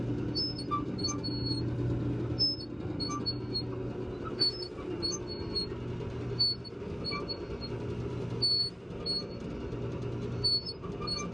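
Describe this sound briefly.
Coin-operated kiddie ride train by National Entertainment Network running.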